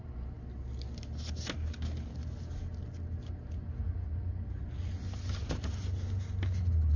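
Pages of an old paper book being turned by hand, with a crackly rustle about one and a half seconds in and again around four and a half to five and a half seconds in, over a steady low hum.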